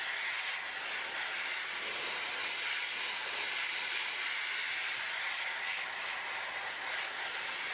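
Dry ice blasting gun spraying a jet of compressed air and dry ice pellets onto a car's rear suspension arm: a steady hiss.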